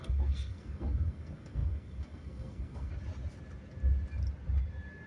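Sadbhavna Express passenger coach heard from inside, its wheels knocking with irregular deep thumps over the rail joints and points as it runs into the station. A faint steady high whine comes in about four and a half seconds in.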